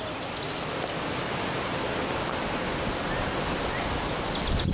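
Steady outdoor background hiss with faint rustling, a few faint high chirps, and a single low thump just before the end.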